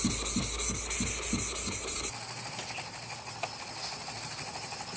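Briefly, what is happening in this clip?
Steel plane iron from a Bailey No. 4 hand plane rubbed back and forth flat on wet sharpening stones, a gritty scraping.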